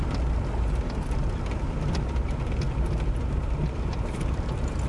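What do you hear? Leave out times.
Truck driving over a snowy, rutted dirt road, heard from inside the cab: a steady low rumble of engine and tyres, with scattered knocks and rattles.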